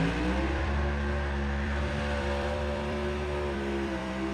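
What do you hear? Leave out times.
Modified pulling tractor's engine running at full throttle under load, climbing in pitch and holding high.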